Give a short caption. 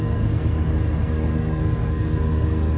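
Boeing 737-900ER's CFM56-7B turbofan engines running at climb power just after takeoff, heard inside the cabin: a steady deep rumble with a few steady whining tones above it.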